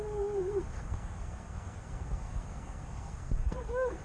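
A voice giving one steady, drawn-out 'hooo' hoot lasting under a second, then a short rising-and-falling vocal sound near the end, over a low rumble.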